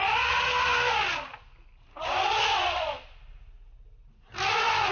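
Elephant trumpeting: three harsh, high calls, each rising and then falling in pitch. The first is the longest, and the other two come about a second and a half apart.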